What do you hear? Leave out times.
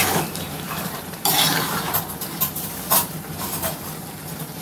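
Metal spatula stirring wet noodles in an aluminium kadai, with irregular scrapes and clinks against the pan.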